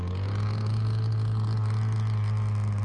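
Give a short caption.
Warehouse Hobbies Enforcer RC speedboat's engine, heard from on board, running fast with a steady high note that wavers a little.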